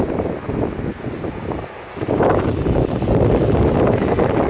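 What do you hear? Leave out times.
Boeing 737 jet landing.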